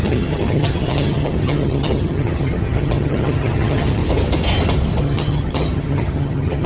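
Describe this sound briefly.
Iowa Northern freight train cars rolling through a level crossing, wheels clacking steadily over the rail joints.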